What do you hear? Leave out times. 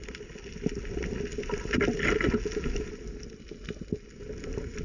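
Water sloshing and gurgling, mostly low and dull, with scattered irregular knocks and clicks.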